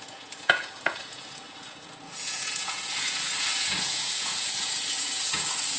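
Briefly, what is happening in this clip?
Chopped dried dates frying in ghee in an aluminium pot.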